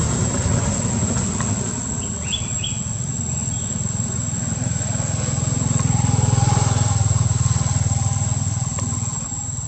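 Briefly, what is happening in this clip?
Outdoor ambience.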